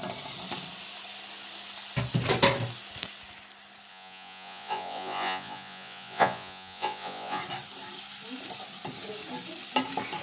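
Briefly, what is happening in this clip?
Wooden spoon stirring and scraping in a non-stick pot of onions frying in oil, with a light sizzle and frequent sharp knocks of the spoon against the pot.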